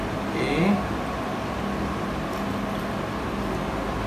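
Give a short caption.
A spatula clacking and scraping against a plate as a cheese-topped patty is lifted and set onto a bun.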